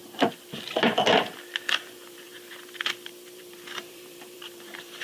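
Paper envelope being handled and opened on a tabletop: a run of short crackles, rustles and light knocks, loudest about a second in.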